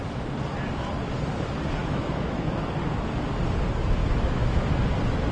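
Wind buffeting the microphone over breaking waves, with the low drone of a passing boat's engine, growing louder over the last few seconds.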